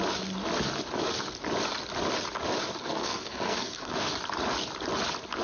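Crisp fried fryum chips being tossed in a plastic tub, rattling and rustling against each other and the tub wall in rhythmic shakes, a little over two per second.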